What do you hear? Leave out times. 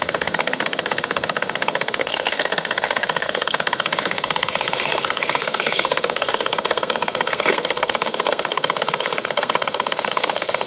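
A small 1930s model steam engine running steadily with a fast, even beat, fed by the boat's live-steam boiler.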